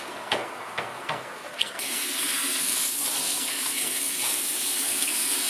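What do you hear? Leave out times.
Water splashing and sloshing in a dipper.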